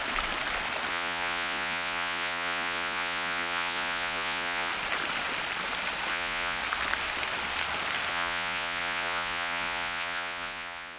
great Rundale manor, with botanical garden and fountain
12 September, 14:30